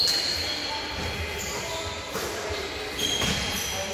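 Basketball play on an indoor court: a ball bouncing, and short high squeaks from sneakers on the floor, over a low rumble, in the reverberant space of a large sports hall.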